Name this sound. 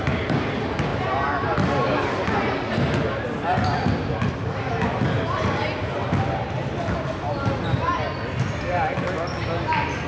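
referee whistle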